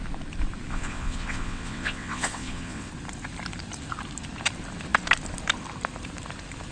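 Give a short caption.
Breakfast frying in a pan.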